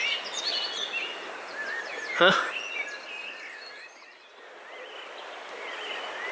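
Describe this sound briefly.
Songbirds singing over the steady rush of the River Wye flowing below.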